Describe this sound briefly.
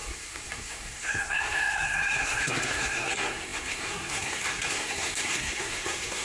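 Hot oil sizzling steadily in a deep fryer as french fries cook.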